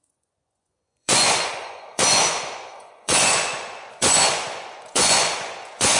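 Semi-automatic pistol fired seven times in steady succession, about one shot a second, each shot ringing out for most of a second; the shooter is emptying the last rounds from the magazine.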